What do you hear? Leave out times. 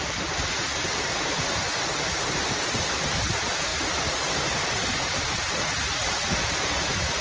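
Waterfall pouring into a rock pool: a loud, steady rush of falling water that never lets up.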